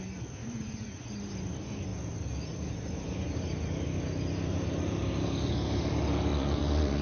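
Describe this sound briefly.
Insects calling steadily, a continuous high buzz over an outdoor background.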